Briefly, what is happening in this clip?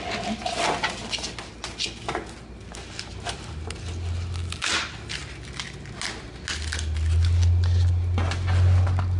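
Foil-faced foam insulation block being pried and torn off a luan panel by hand, the foam crackling and crunching in short bursts with a few sharp snaps. The foam breaks apart and leaves its foil face glued to the wood: the adhesive bond holds.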